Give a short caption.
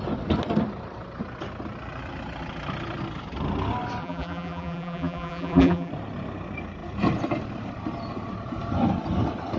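Kubota M6040 tractor's four-cylinder diesel engine running under load as its front blade pushes broken concrete rubble, with scraping and sharp knocks of concrete pieces.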